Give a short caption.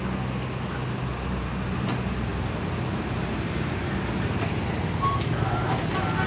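Steady low engine hum of road traffic.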